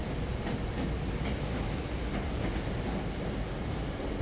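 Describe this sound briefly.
SEPTA Silverliner IV electric commuter train running past along the platform.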